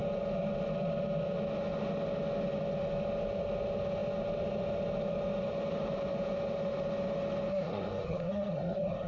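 Electric motors of a flying drone running at a steady cruise: one constant high whine over a rush of air and motor noise.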